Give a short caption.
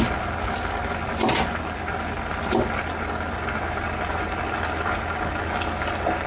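Kimchi jjigae with tofu boiling in a stainless steel pot, a steady bubbling simmer.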